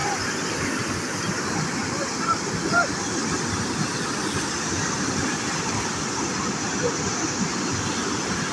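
Fast, turbulent canal water rushing steadily through a concrete sluice outlet.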